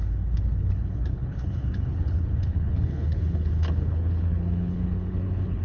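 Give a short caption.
Car driving along, heard from inside the cabin: steady low engine and road rumble.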